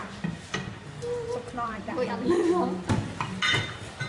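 Metal forks clinking and scraping against a white ceramic bowl as shredded cabbage and carrot coleslaw is tossed, a few separate clicks at first and a louder, sharper clatter near the end.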